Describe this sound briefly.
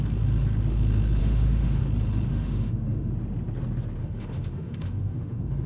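Car driving on a block-paved street, heard from inside the cabin: a steady low rumble of engine and tyres.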